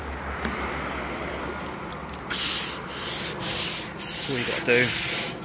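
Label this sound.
broom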